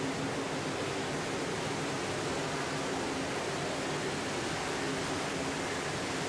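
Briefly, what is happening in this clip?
Steady, even rushing of running water in an indoor swimming pool hall, with a faint low hum beneath it.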